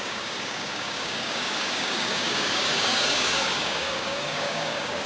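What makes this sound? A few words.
ambient noise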